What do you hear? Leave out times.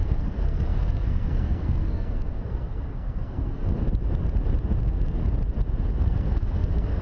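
Steady rush of airflow buffeting the microphone of a paraglider pilot's camera in flight, a loud low-pitched wind noise.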